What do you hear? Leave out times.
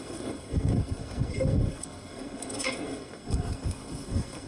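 Thread tap being turned by hand through a spark plug wrench and pipe extension, cutting an 18 mm spark plug thread into the aluminium cylinder head.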